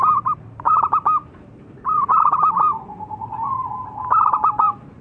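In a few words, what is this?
zebra dove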